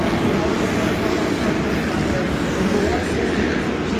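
Several supercross dirt bike engines revving and running around a dirt track inside a domed stadium, a steady loud engine noise with voices mixed in.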